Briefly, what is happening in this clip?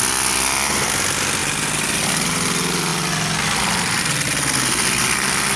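Vintage tractor diesel engines running hard as tractors race past, the engine pitch rising and falling several times with throttle and speed.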